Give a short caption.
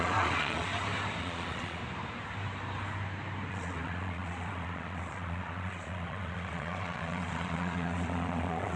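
Road traffic noise.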